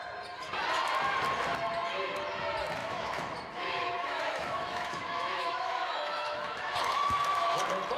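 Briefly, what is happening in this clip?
Basketball being dribbled on a hardwood court, its bounces ringing in a large hall, over a continuous mix of players' and spectators' voices.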